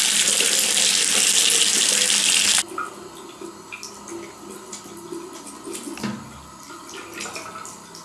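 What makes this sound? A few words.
water tap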